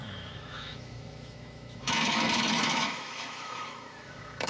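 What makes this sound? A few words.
reciprocating saw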